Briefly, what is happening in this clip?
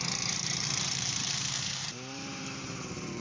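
Snowmobile engine running at a distance.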